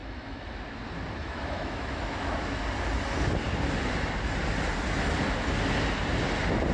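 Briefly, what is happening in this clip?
Keikyu 2100-series electric train running through the station at speed without stopping.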